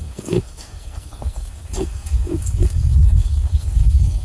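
Pigs grunting: a few short grunts about half a second in and again between two and three seconds in, with a low rumbling noise through the second half.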